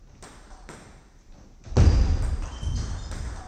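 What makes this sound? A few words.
table tennis ball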